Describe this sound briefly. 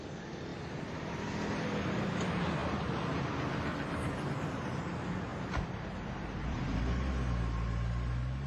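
City street traffic: cars and scooters passing.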